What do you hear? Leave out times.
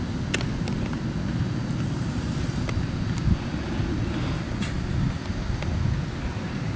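Steady low wind rumble on the microphone.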